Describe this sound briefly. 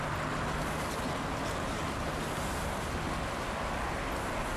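Steady road-traffic noise from a busy multi-lane road alongside, mixed with the rush of a moving bicycle's wind and tyres on pavement.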